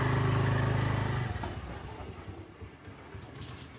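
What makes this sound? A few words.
scooter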